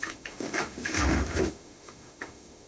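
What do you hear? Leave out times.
Cats batting at a round plastic cat toy and the toy mouse inside it, giving scattered plastic knocks and rattles.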